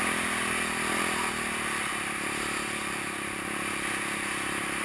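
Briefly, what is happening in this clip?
Yamaha quad's engine running under load on sand.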